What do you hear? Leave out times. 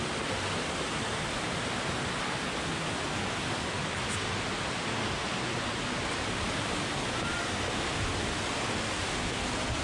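Steady, even rush of falling water from Tad Yeuang waterfall.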